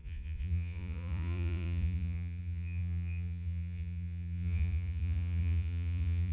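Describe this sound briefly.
Snowmobile engine running at speed, its pitch rising and falling with the throttle.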